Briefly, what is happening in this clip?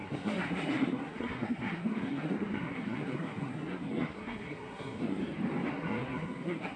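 Moving passenger train heard from inside the carriage: a steady rumble of the wheels running on the rails.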